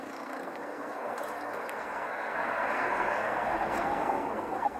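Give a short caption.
A vehicle passing by.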